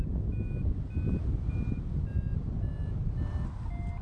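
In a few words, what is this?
variometer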